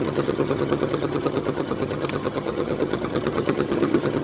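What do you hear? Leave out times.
Janome Skyline S9 sewing machine stitching at speed in free-motion quilting, its needle making a rapid, even patter as the fabric is moved freely under the spring foot.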